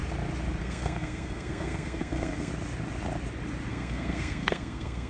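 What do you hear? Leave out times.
Kitten purring steadily, a low rumble close by.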